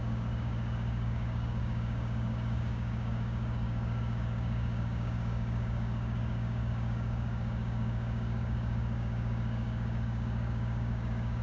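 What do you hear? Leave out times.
Kelotok river boat's inboard engine running steadily under way, a loud, unchanging low hum.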